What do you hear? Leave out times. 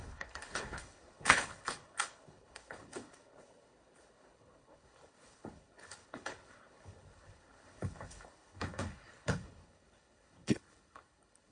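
Footsteps and knocks on wooden deck boards: irregular clusters of thuds and clicks.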